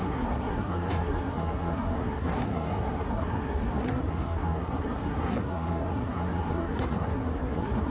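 Steady road and engine noise inside a moving car's cabin, mostly a low rumble, with a faint tick about every second and a half.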